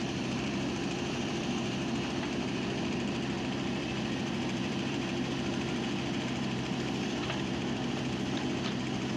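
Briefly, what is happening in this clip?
JCB backhoe loader's diesel engine running steadily while the backhoe arm digs.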